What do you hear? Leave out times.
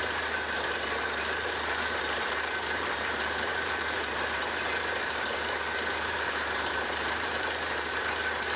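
Truck-mounted borewell drilling rig running steadily, its diesel engine and air compressor giving a continuous low drone with a steady high whine over it.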